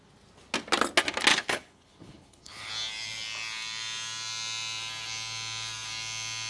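Electric hair clipper switched on about two and a half seconds in and running with a steady buzz. Before it, a few loud sharp clatters.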